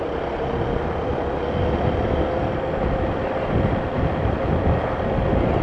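Honda Bros 160's single-cylinder engine running at a steady cruise, its drone creeping slightly up in pitch, under a rush of wind and road noise on the camera microphone.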